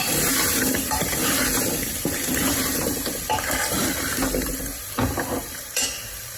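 Steel spoon stirring and scraping potatoes and masala inside an aluminium pressure cooker, with scattered clinks of metal on metal, the loudest about five and a half seconds in. A light sizzle from the hot pot dies away over the stirring.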